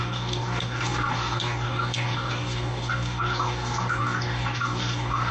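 Aquarium equipment running: a steady low hum and a faint trickle of water. A few light ticks come from fingers tapping Daphnia eggs out of a small container.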